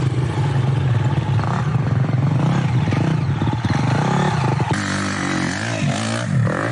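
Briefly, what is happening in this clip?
Dirt bike engines running along a forest trail at a steady drone.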